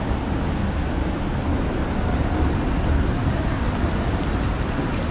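Steady city street traffic noise, an even low rumble with no single event standing out.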